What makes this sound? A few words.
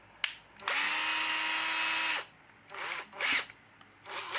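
cordless drill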